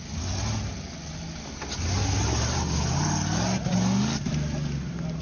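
Engine of a tube-frame off-road buggy revving, loudest from about two seconds in, its pitch climbing before it drops back to a lower steady run near the end.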